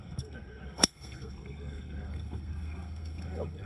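A golf driver striking a teed ball: one sharp crack about a second in. Faint voices and a low steady hum go on around it.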